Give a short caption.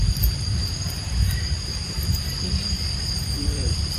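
Insects droning in a steady, high-pitched chorus.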